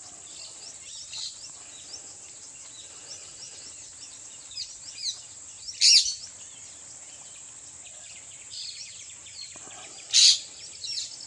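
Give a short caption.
Wild birds chirping and calling, with four much louder, sharp short calls spread through the stretch.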